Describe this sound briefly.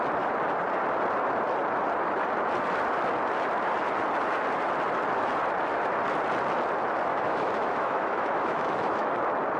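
Steady rushing noise of airflow and the motor and propeller, picked up by a camera riding on a radio-controlled model aircraft in flight.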